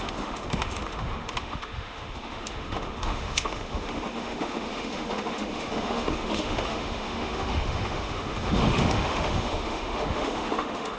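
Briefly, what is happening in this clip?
Mountain bike riding downhill on a dirt trail.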